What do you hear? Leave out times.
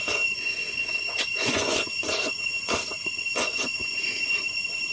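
A person eating spicy fried noodles by hand: repeated wet slurps and chewing noises all through, over a steady high-pitched whine.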